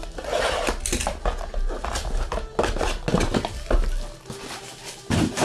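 Clear plastic shrink-wrap crinkling as it is pulled off a sealed trading-card box, followed by a run of sharp clicks and light knocks as the small cardboard boxes are handled and stacked.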